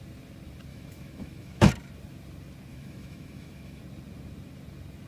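A car's trunk lid slammed shut once, a sharp bang a little under two seconds in, just after a light knock. A low steady hum runs underneath.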